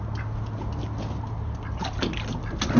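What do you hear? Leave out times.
White domestic ducks quacking in runs of short repeated calls.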